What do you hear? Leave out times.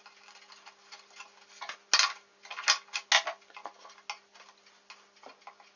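Light, irregular clicks and taps of small wooden pieces being handled and pressed into place by hand: a split-off chip being fitted back into a pine board, with a few sharper knocks among them. A faint steady hum lies underneath.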